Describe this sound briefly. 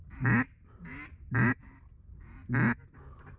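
Mallard duck calls blown close by: scattered single quacks.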